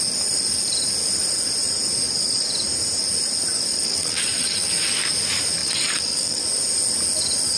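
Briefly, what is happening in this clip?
Steady, high-pitched insect chorus from the field.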